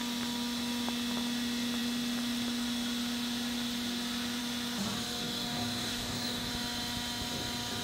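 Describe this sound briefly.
iOptron CEM26 equatorial mount's motors whining steadily as it slews the telescope under hand-controller command.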